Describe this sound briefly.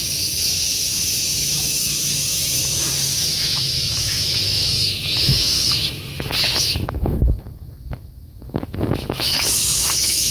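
Cicadas (garengpung) singing in the trees.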